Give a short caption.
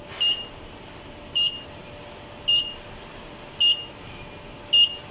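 Buzzer of a WiFi gate-opener receiver beeping in pairing mode while it connects to the phone app: three quick beeps.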